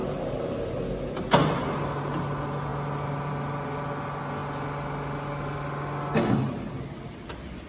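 Amada HA250 band saw's head-lift drive: a clunk about one and a half seconds in, a steady low hum for about five seconds while the saw bow rises, then another clunk as it stops.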